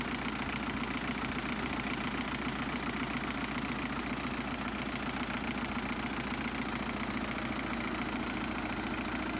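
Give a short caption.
Zetor 7340 Turbo tractor's turbocharged four-cylinder diesel engine running steadily.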